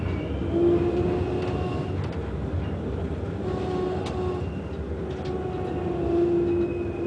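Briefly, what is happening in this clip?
A moving train heard from inside a passenger carriage.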